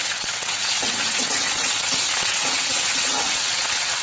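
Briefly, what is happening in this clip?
Sliced onions dropped into hot oil in a metal kadhai.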